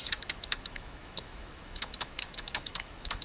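Stylus tapping and ticking on a pen tablet as it writes, light clicks coming in quick clusters with short gaps between them.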